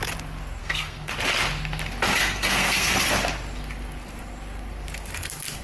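Clear plastic air-cushion packaging crinkling and rustling as it is handled and pushed aside, loudest in a dense stretch in the middle. A couple of sharp clicks near the end.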